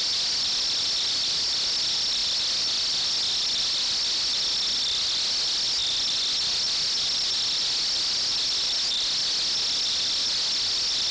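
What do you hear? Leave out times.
Insects trilling steadily in a continuous high-pitched trill.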